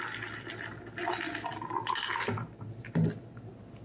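Dry roasted peanuts pouring and rattling into a metal measuring cup, followed by a few scattered rattles and a single knock about three seconds in.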